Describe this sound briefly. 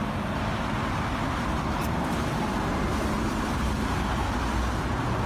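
Steady road traffic noise from passing vehicles on a town street.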